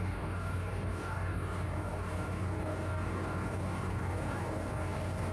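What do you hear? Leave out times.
Diesel tractor engine working steadily under load while pulling a plough through stubble, with a steady whine over the engine noise.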